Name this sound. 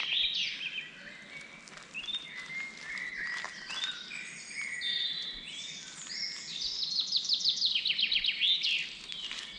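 songbird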